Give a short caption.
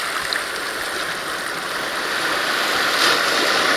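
North Atlantic surf breaking on a rocky shore: a steady wash of water.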